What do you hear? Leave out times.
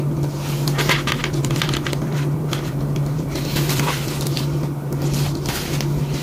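Plastic bubble mailer crinkling and crackling irregularly as it is handled, over a steady low hum.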